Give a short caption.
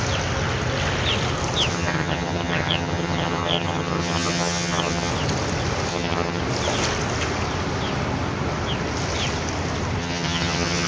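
Water washing and lapping in small waves, with many little splashing ticks, over a steady low rumble; gusts of wind hit the microphone now and then.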